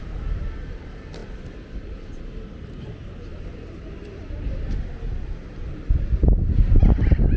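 Wind buffeting the camera microphone, a low rumble that turns into stronger, gusty blasts about five and a half seconds in.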